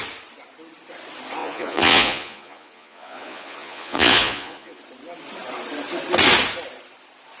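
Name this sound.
medicine ball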